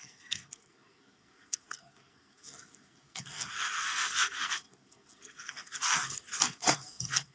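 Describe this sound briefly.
Mostly near silence, broken by faint handling noise as a rock specimen is turned in the hand: a few small clicks.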